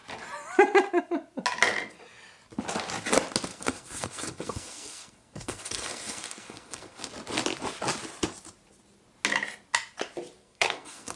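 A tape-sealed cardboard shipping box being opened: packing tape cut with a box cutter and the cardboard flaps pulled open, in bouts of scraping, rustling and crinkling with a short pause near the end.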